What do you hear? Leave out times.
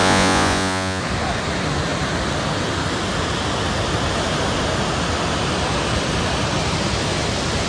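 Waterfall in spate after heavy rain, water rushing steadily over the ledge.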